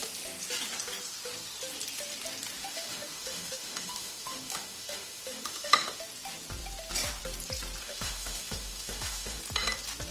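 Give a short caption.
Akara bean fritters deep-frying in hot oil in a shallow pan: steady sizzling and crackling.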